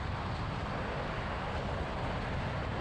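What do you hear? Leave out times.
Steady outdoor roadside ambience: a continuous low rumble and hiss of traffic along a beachfront avenue.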